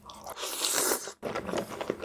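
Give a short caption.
Close-miked slurping of spaghetti in cream sauce and wet, smacking chewing, a dense run of small sticky clicks with a couple of brief pauses.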